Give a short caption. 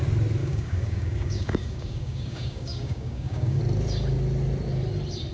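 Outdoor ambience.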